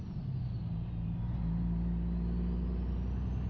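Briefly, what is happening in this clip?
Cummins ISX diesel engine of a 2008 Kenworth W900L semi-truck running steadily as the loaded truck pulls away down the highway.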